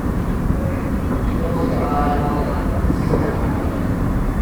listening out to the bon fires at open and closed attic window